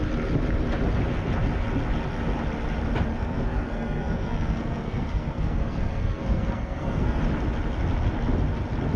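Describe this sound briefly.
Steady wind buffeting the microphone over the rush of open-ocean waves around a sailing catamaran under way.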